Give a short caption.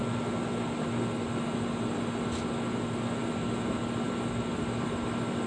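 Steady mechanical hum with a low, even drone.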